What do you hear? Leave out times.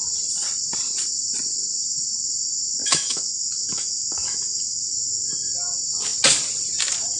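Steady high-pitched chirring of insects, with a few sharp knocks.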